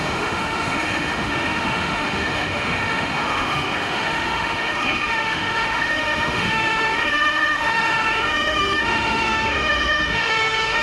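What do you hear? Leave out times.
German two-tone sirens (Martinshorn) of fire engines on an emergency run, each stepping back and forth between two pitches, with more than one horn overlapping out of step.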